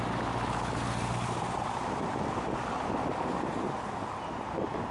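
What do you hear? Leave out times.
City street traffic: cars running past and general road noise, with wind gusting on the microphone.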